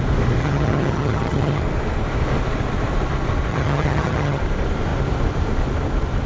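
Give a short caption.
Motorcycle engine running at road speed under steady wind rush, heard from the rider's seat.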